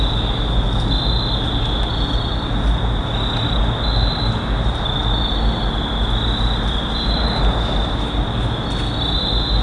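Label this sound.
insects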